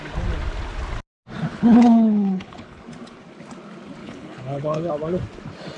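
Creek water running steadily under a person's wordless voice: one long falling vocal sound about one and a half seconds in, which is the loudest thing, and a shorter wavering one near the end. The audio drops out completely for a moment about a second in.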